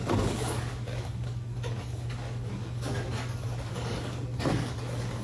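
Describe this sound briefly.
Thumps and scuffs of bare feet and bodies on a padded ring mat during jiu-jitsu sparring.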